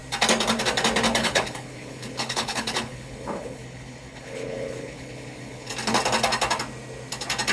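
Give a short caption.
Turning gouge cutting a spinning black walnut blank on a Laguna Revo 15|24 wood lathe.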